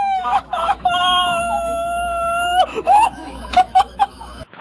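A rooster crowing twice, the second crow held steady for nearly two seconds, followed by a few sharp clicks.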